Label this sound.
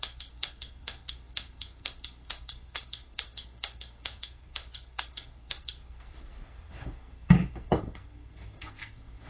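training pistol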